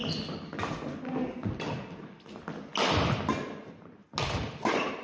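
Badminton doubles rally: rackets striking the shuttlecock and players' footfalls and shoe squeaks on a wooden gym floor, echoing in the large hall. Two loud, sharp hits come about two and a half and four seconds in.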